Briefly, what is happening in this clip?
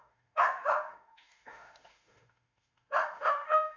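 Dog barking in short, sharp barks.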